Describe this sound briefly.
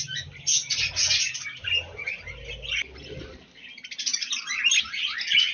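Several budgerigars chirping and chattering in a dense, rapid stream of high notes.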